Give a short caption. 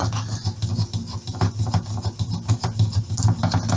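Light, irregular clicking and scratching of a metal hex nut being turned off a control's threaded bushing by hand, with small ticks of metal on metal.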